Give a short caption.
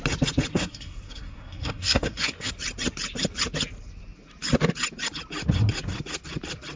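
Rapid back-and-forth rasping strokes of a wooden knife-handle block being worked against an abrasive surface. The strokes come in several runs with short pauses between them.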